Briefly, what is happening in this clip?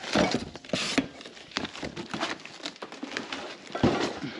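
Cardboard box flaps rustling, bubble wrap crinkling and stainless steel kitchenware clinking as gloved hands rummage through a packed box, in irregular bursts.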